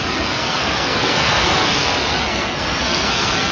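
Steady wash of ocean surf breaking in a rocky cove, swelling slightly about a second in.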